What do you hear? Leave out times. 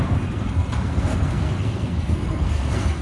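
Double-stack intermodal freight train's well cars rolling past at close range: a steady heavy rumble of wheels on rail.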